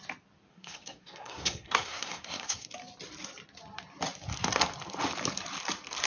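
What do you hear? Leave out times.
Plastic fish-shipping bags and a foam insulation liner crinkling and rustling on and off as hands press and arrange them inside a cardboard carton.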